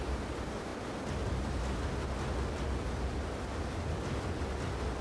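Stream in flood, fast muddy whitewater rushing in a loud, steady torrent with a deep rumble underneath.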